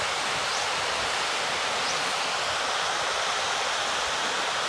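Water spilling over a low river weir, a steady rushing hiss, with wind buffeting the microphone.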